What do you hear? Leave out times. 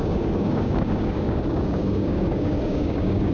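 Hydra-Sports 28 boat running fast on open sea: its twin Suzuki outboards running steadily under wind noise on the microphone and the rush of water past the hull.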